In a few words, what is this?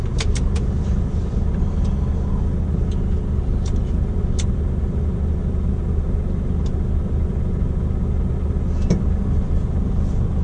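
truck engine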